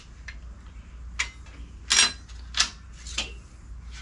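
Light metallic clinks and taps of aluminum grill frame pieces knocking against a perforated steel welding table as they are handled and set in place, about six over a few seconds. The loudest, a little after two seconds in, rings briefly. A steady low hum runs underneath.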